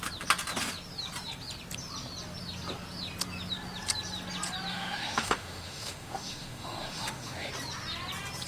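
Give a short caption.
Chickens clucking.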